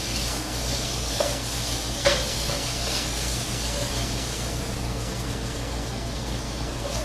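Thin-sliced beef brisket sizzling in a hot frying pan as it is stir-fried with metal tongs. There are two sharp clinks of the tongs on the pan about one and a half seconds in.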